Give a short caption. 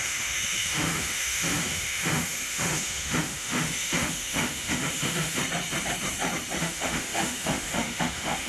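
Double-headed steam locomotives, a saddle tank leading, starting away with their train. Steam hisses steadily.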